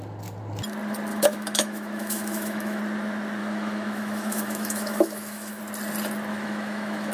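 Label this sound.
kitchen knife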